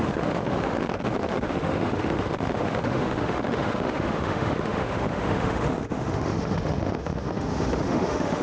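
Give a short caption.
Powered parachute's engine and propeller running as the cart rolls over a grass strip, under heavy wind noise on the microphone.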